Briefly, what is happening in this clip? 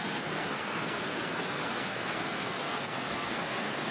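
Wide creek waterfall pouring over a rock ledge into churning whitewater: a steady rushing of falling water.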